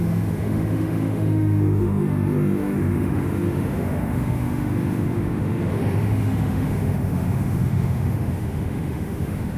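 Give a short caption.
Road traffic passing.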